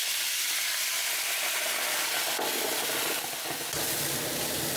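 White wine sizzling and hissing as it is poured into a very hot frying pan of butter, oil and garlic left from searing scallops. A single click comes about two and a half seconds in, and near the end a low rumble joins the sizzle as the wine's alcohol flares up in the pan.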